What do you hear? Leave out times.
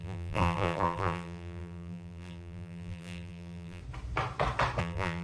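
Knocks and taps on a kitchen counter while sourdough loaf dough is shaped by hand.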